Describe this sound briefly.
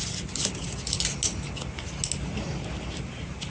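Metal knitting needles clicking and tapping against each other in short, irregular ticks as knit stitches are worked one after another along a row.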